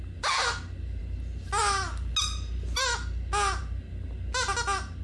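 A dog's squeaky toy squeaking as the dog bites and chews it: about six short squeaks with bending pitch, one sharp and brief a little past the middle, and a quick stuttering run of squeaks near the end.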